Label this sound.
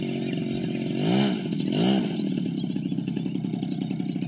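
model aircraft engine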